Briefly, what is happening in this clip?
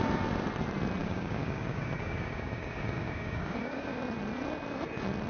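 Electric motor and propeller of an RC airplane, heard from a camera carried on the plane, whining steadily over wind rush.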